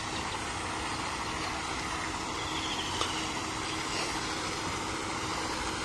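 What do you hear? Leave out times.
A pond aerator running steadily across the water: an even hum under a continuous wash of churned water.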